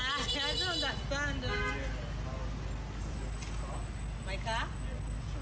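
Voices calling out in short, rising and falling exclamations with no clear words, over a steady low rumble of outdoor background.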